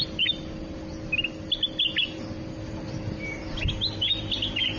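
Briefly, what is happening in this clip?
Kutilang emas bulbul singing.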